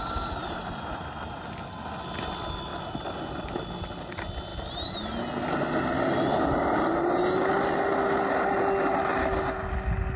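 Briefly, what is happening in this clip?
Foam-board radio-controlled model airplane's motor and propeller throttling up for takeoff.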